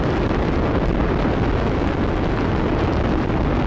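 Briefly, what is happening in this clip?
Harsh noise wall: a dense, unchanging wall of noise with no rhythm or pitch, heavy in the low and middle range with little top end.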